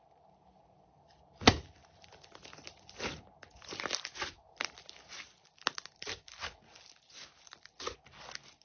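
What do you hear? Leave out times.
Thick slime squeezed and pulled apart by hand, giving a run of sticky crackles and sharp pops.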